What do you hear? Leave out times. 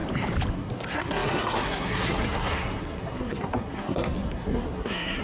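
Wind buffeting the microphone over choppy sea water slapping and splashing around a plastic kayak.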